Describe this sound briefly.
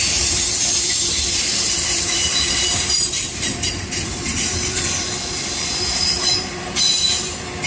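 Double-stack container freight cars rolling past on the track: steady wheel-and-rail noise with clattering over the rail joints and some wheel squeal.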